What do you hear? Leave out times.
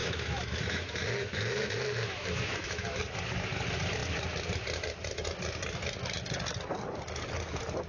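Baja trophy truck's engine idling with a steady low rumble while the truck rolls slowly.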